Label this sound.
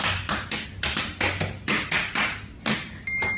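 slapping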